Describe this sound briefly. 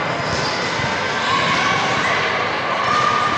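Echoing din of a busy gymnasium: balls bouncing on the hardwood floor.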